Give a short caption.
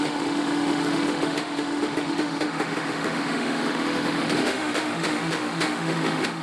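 1989 Kawasaki KX500's 500 cc two-stroke single-cylinder engine revved in repeated throttle blips, each falling back.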